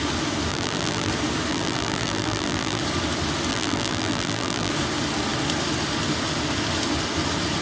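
Diced beef sizzling steadily as it sautés in oil in a large stainless steel stockpot, with a low steady hum underneath.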